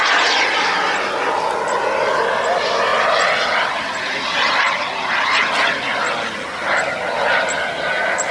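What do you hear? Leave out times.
The 14 kg-thrust Kingtech turbine of a Pilot Kit Predator model jet whining in flight.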